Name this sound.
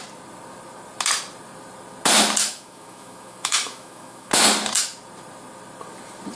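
air pistol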